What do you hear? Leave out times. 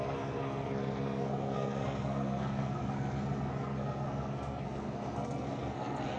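Air ambulance helicopter flying in to land, its engine and rotor running steadily with a low pulsing rotor beat.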